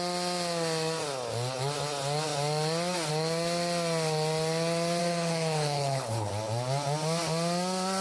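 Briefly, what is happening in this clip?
Two-stroke chainsaw running at full throttle and cutting jackfruit wood.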